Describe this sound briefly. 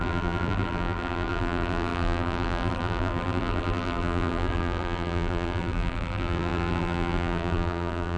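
Yamaha NMAX scooter's single-cylinder engine running under way on an uphill ride.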